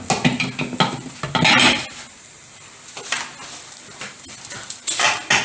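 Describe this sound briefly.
Dishes and cutlery clinking and clattering in two bouts.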